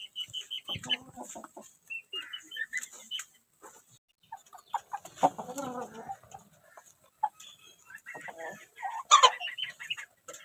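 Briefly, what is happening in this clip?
A flock of Aseel chickens in a pen clucking and calling, with many short calls throughout.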